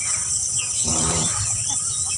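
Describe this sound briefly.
Crickets chirring steadily.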